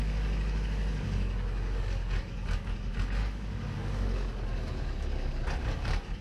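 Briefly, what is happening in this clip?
Zetor 7745 tractor's four-cylinder diesel engine running steadily, heard from inside the cab.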